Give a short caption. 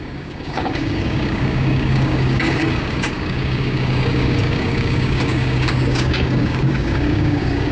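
Cat 430F2 backhoe loader's diesel engine running steadily while the backhoe arm and bucket are worked, its note shifting slightly as the hydraulics take load.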